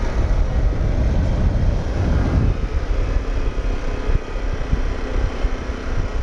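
Harley-Davidson Pan America 1250 motorcycle riding at road speed: a steady rush of wind over the microphone mixed with the Revolution Max V-twin engine running. The sound cuts off suddenly near the end.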